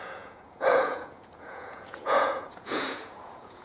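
A man breathing hard, a few loud gasping breaths in and out: he is out of breath from climbing a steep slope under a heavy backpack.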